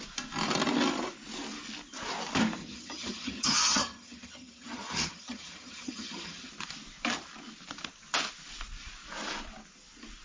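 Clatter of bread-making utensils: knocks of a thin wooden rolling pin on a dough board and clinks of metal bowls and a metal griddle, as flatbread is rolled out. One sharp knock about two and a half seconds in, and a short hiss a second later.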